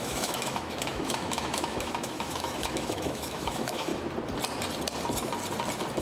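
A utensil beating a thick mashed-potato mixture in a stainless steel saucepan: a fast, steady clatter of scrapes and knocks against the pan.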